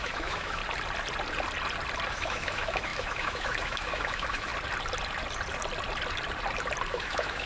Serra Preta, BA, Brasil - Águas correntes do Rio Paratigi
Som da correnteza do Rio Paratigi, localizado no município de Serra Preta-Ba a cerca de três Km do Distrito de Bravo.
O Rio paratigi é bastante utilizado pelos moradores da região para atividades de lazer nos períodos de chuva. o som foi captado com um gravador tascam com o microfone direcional como atividade da disciplina de SONORIZAÇÃO do curso de CINEMA E AUDIOVISUAL da UFRB.